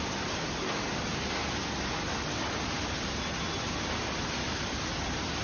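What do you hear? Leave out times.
Taiho SSXL-1200DS optical color sorter running on quartz sand: a loud, steady hiss of the sand stream pouring down the chutes and the compressed-air ejectors blowing out rejected grains.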